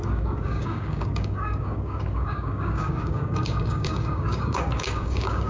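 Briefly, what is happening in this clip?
Small clicks, taps and scrapes of a screwdriver and hands working on an electric drill's motor housing and copper-wound stator, with a few sharper clicks standing out over a low steady hum.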